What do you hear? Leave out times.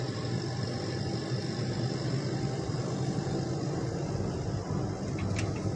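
Shantui SE135 crawler excavator's diesel engine running steadily under load as it works its hydraulic arm.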